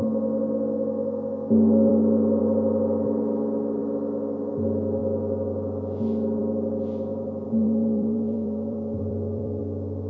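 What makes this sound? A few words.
gong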